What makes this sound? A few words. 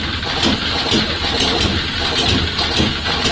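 model engine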